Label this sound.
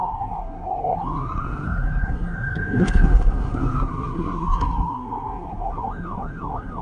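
police siren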